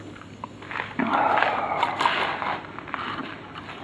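A small water sample poured out of a plastic test tube, splashing onto a concrete floor for about a second and a half, starting about a second in.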